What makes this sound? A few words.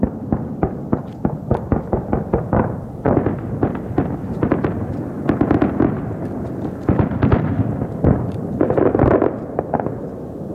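fireworks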